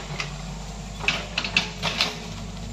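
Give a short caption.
XCMG XE55DA mini excavator's diesel engine running steadily as the machine digs, with intermittent knocks and clanks from the bucket and boom working the ground.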